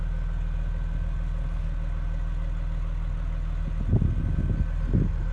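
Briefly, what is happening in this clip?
Supercharged Jaguar XJR6's 4.0-litre straight-six idling steadily with cracked exhaust manifolds blowing.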